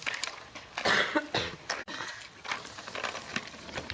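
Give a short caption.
Metal kick scooter on asphalt: its wheels rolling, with several sharp clacks as the deck and wheels hit the ground on landing from hops.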